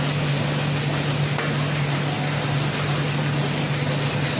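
Muller Martini Amigo Plus four-clamp perfect binder running: a steady mechanical din from the machine with a constant low hum beneath it, and a faint click about one and a half seconds in.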